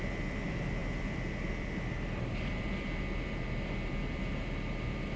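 Inclined belt conveyor running under load: a steady mechanical drone and rumble with a thin, steady high whine.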